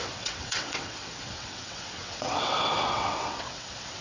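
A faint, breathy sigh lasting about a second, a little past the middle, from a man frustrated that a heat-pressed flock transfer has failed. Before it come two light clicks from handling the jacket.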